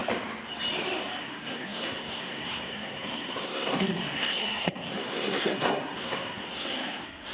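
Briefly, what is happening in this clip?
Radio-controlled monster truck driving on a concrete floor, its motor and gears whining and surging with the throttle, with a few sharp knocks.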